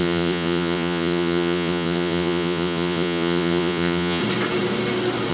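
Commercial three-motor central vacuum system running, its metal wand inlet sucking air and pet hair off the floor: a steady rush of air with a constant whine, and a couple of faint ticks about halfway through.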